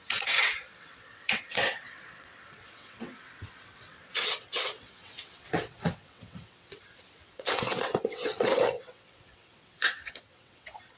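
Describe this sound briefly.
Slime being handled, squeezed and poked: irregular short clicks and pops.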